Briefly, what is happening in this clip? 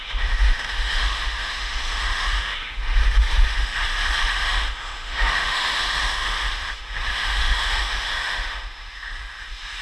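Skis hissing and scraping over snow through a run of turns.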